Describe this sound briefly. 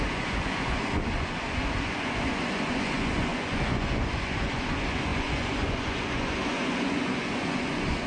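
Christ Cadis C17 rollover car wash running its drying blowers: a loud, steady rush of air with a low rumble.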